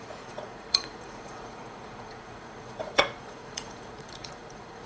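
A metal fork clinking a few times against a glass bowl while lifting out roasted peppers, with soft wet squishes of the food in between. The sharpest clink comes about three seconds in.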